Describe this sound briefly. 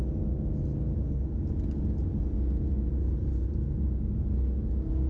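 Twin-turbo 5.8-litre V8 of a tuned Mercedes E63 AMG coupe, driving with a steady deep rumble.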